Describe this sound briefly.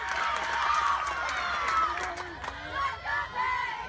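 A crowd of girls cheering and shouting together in high voices, breaking off sharply a few times and starting again.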